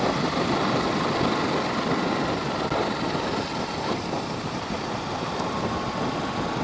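A motorcycle running at steady cruising speed, with its engine and the rush of wind over a bike-mounted camera's microphone making one even noise.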